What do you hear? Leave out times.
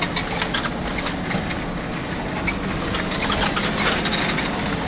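Nissan Patrol 4x4's engine running steadily at low speed while driving off-road through grass, with frequent small clicks and rattles over the hum.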